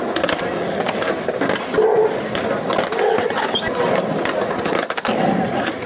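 Skateboards rolling on concrete, with repeated sharp clacks of boards popping and landing as tricks are tried.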